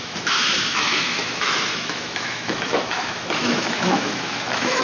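Hockey play: skates repeatedly scraping the playing surface in half-second strokes, with sharp stick and puck knocks and thuds, the loudest about three seconds in.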